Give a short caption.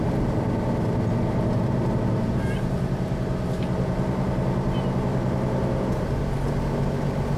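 Diesel engine of a 2008 Setra S 415 NF city bus idling steadily with the bus standing still, a low even hum.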